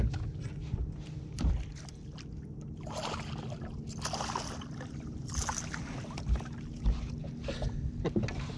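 A hooked smallmouth bass splashing and thrashing at the surface beside a boat as it is played in and netted, in several bursts of splashing around the middle. There are thumps on the boat deck, the loudest about one and a half seconds in, over a steady low hum.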